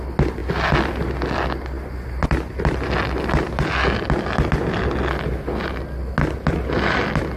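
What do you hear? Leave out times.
Fireworks display: aerial shells bursting in an irregular run of sharp bangs, at times several close together.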